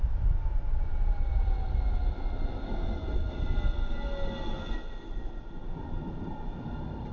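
Electric city tram pulling into a stop: a steady low rumble of the car on the rails, with a whine that falls in pitch as it slows to a halt.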